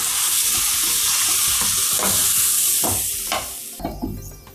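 Wooden spatula stirring and scraping a potato-and-vegetable masala around a hot kadai, over a steady sizzle of frying in oil and butter. The sizzle drops away suddenly near the end.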